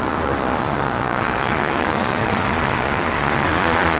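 Steady outdoor background noise, a low rumble with an even hiss over it, growing a little louder near the end.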